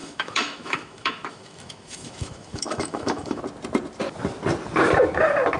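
Sharp metallic clicks and knocks, then scraping and shuffling, as the upper drive housing of a MerCruiser Bravo 2 sterndrive is worked loose from the lower unit and lifted off.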